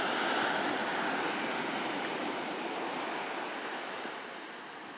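Ocean surf: waves breaking and foam washing in, a loud steady rush that slowly fades toward the end.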